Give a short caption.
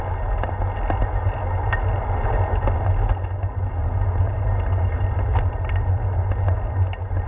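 Bicycle riding recorded from a handlebar-mounted GoPro Hero 4: a steady low rumble of wind and road vibration with tyre noise on the pavement, and a few sharp clicks and knocks as the bike rolls onto a wooden bridge and boardwalk.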